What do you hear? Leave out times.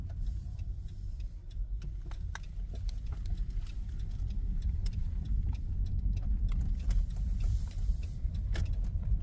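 Van's engine and road rumble heard from inside the cabin while driving slowly, with a few small rattles.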